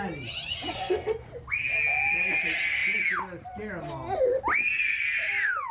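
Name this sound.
scream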